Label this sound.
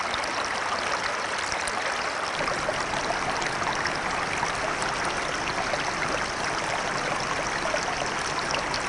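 water lapping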